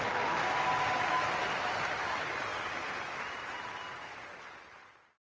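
Audience applauding, steadily fading out to silence near the end.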